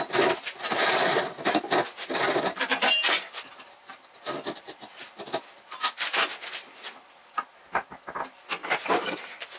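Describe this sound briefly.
Hand sawing of wood with a Japanese pull saw, played back fast, so the strokes run together into a rapid rasp.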